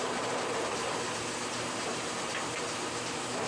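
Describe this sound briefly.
Kearney & Trecker (K&T) milling machine running with a steady mechanical whir. Its sound changes a few times as the controls on the head are worked, with a couple of light clicks.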